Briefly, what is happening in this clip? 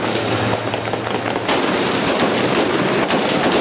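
A tank's engine runs with a steady low hum.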